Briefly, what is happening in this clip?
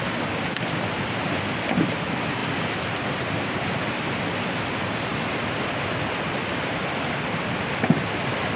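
Fast mountain river rushing and splashing over boulders, a steady, unbroken roar of water, with a few faint brief knocks over it.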